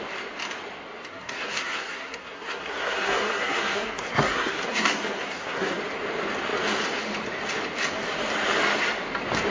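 Typhoon wind and driving rain: a continuous rushing noise that swells in gusts from about two and a half seconds in, with one sharp knock about halfway through.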